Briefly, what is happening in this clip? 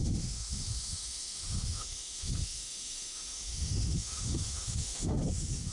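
Rattlesnake rattling its tail in a steady, unbroken high buzz that wavers slightly, with the snake coiled defensively and its head raised.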